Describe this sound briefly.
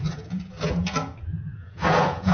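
Metal sheet pans being taken down from a shelf, scraping and clattering against each other in several short bursts.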